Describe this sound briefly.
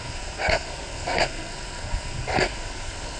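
Airsoft guns firing.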